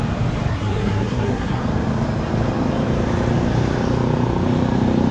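Street noise dominated by motor vehicle engines running close by: a steady low engine hum that grows a little stronger near the end.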